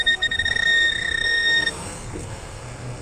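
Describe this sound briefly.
Garrett handheld metal-detecting pinpointer sounding one steady high tone: two short beeps.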